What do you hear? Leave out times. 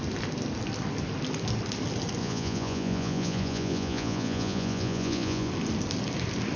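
Sliced onion frying in hot oil in a cast-iron tava: a steady sizzle with fine crackles.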